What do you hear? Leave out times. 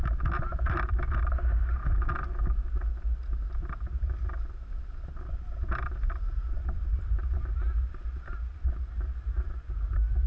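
Wind buffeting the microphone of a camera moving downhill with a skier.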